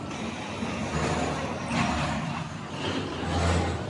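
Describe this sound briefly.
Workshop machinery noise: a low rumble that swells and fades irregularly under a broad mechanical din.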